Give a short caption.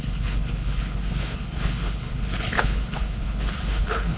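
Low, fluctuating outdoor rumble on a handheld camera's microphone as it is carried along a vineyard row.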